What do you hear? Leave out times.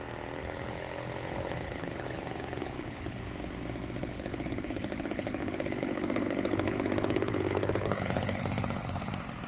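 Small engine of a radio-controlled model Storch plane buzzing as it comes in to land.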